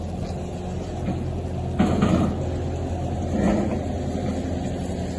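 A vehicle's diesel engine idling steadily with a low, even hum. There is a brief louder clatter about two seconds in and a smaller one near the four-second mark.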